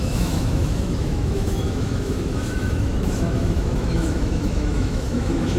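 Steady low rumble of room noise, with faint voices in the background.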